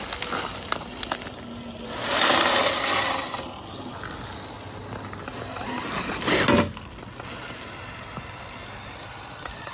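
Soil sliding out of a tipped RC dump truck bed and pattering onto gravel, with a rush of pouring dirt lasting about a second and a half. A single sharp knock comes a little past the middle. Near the end the truck's small electric motor and gears whine faintly as it drives off.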